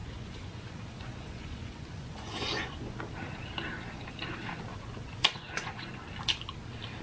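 Close-miked chewing of a ranch-covered fried chicken sandwich: soft, wet mouth sounds with a couple of sharp clicks in the second half.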